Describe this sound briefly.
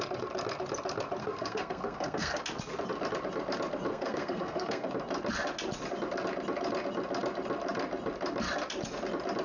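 1912 United 1½ hp stationary engine running: a fast, steady clatter from its valve gear and spinning flywheels.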